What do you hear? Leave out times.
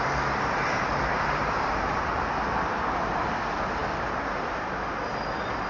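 City street traffic: a steady, continuous wash of passing vehicles' tyres and engines with a low engine hum underneath.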